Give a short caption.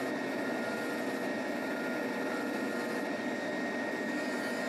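Wood lathe spinning an end-grain, multi-species wood pen blank while a turning gouge cuts it: a steady high motor whine under the rasping scrape of the tool peeling shavings off the wood.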